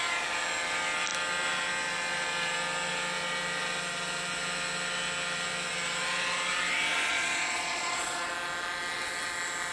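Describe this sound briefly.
Multirotor drone's electric motors and propellers buzzing in flight, a steady high whine.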